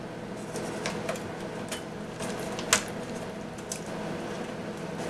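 Light clicks and handling noises of the HP MediaSmart Server EX470's plastic front case and mesh plate being worked into place by hand, with one sharper click about three seconds in, over a steady low hum.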